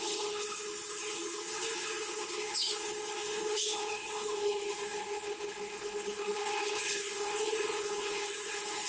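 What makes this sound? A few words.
quadcopter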